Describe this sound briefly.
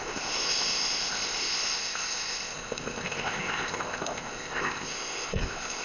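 Underwater sound from a scuba dive heard through a GoPro housing.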